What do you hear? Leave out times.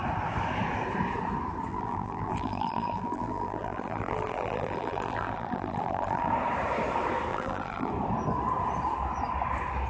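Steady road traffic noise from passing cars.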